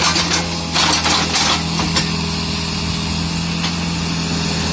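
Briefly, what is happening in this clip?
Mini excavator's diesel engine running steadily under load as its bucket digs into soil and roots at the base of a tree.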